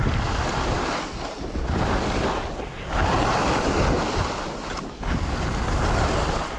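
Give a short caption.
Wind rushing over the microphone and skis hissing through snow during a downhill ski run.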